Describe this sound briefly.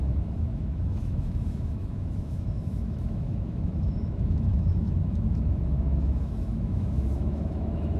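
Car driving in traffic, heard from inside: a steady low rumble of engine and road noise.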